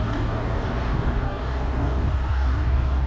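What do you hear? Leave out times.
A car driving along city roads: steady road and engine noise with a low rumble.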